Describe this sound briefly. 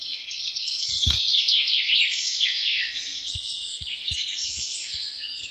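Many small birds chirping at once, a dense twittering of rapid short chirps that swells and fades in waves.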